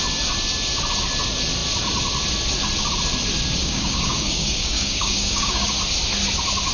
Many elderly people doing exercise in the park, Bird calls, Cicadas cry
Da’an District, 台北聯絡線, 17 July 2015